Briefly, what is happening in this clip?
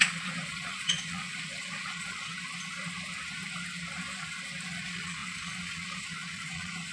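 Cucumber chunks frying in a nonstick pan with garlic and dried shrimp: a steady sizzle with scattered small pops and crackles, over a steady low hum.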